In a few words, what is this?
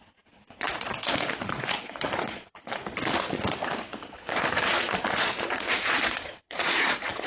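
packaging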